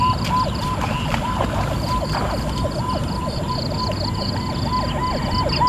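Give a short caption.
Rhythmic chorus of calling animals in a flooded rice field.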